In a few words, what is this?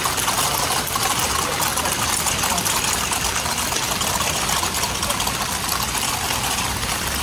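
rain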